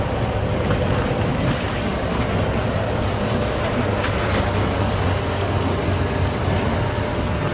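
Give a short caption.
Steady low hum of a boat's engine.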